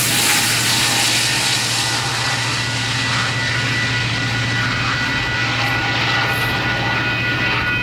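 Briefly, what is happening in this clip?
Union Pacific diesel-led double-stack freight train passing close by: loud rolling wheel noise over a steady low engine drone.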